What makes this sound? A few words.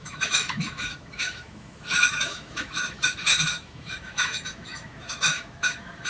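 makeup handling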